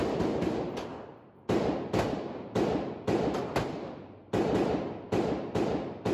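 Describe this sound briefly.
Gunshots at an indoor shooting range.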